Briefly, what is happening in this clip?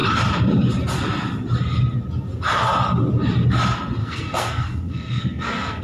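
A man breathing hard from exertion during push-ups.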